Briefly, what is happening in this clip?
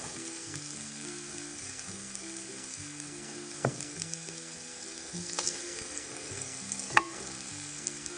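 Diced kimchi and spam sizzling in a nonstick frying pan, stirred with a wooden spatula that clicks against the pan now and then.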